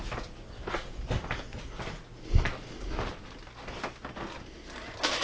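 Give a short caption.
Scattered knocks and a couple of dull thumps of things being bumped and handled.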